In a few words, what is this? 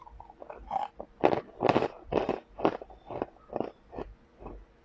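ice chewing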